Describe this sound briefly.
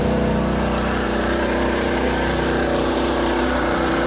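A motor running steadily.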